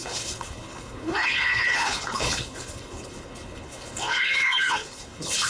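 Wet tabby cat meowing twice during a bath, each a long drawn-out call that rises and falls in pitch. Between the calls, water poured over it from a jug splashes.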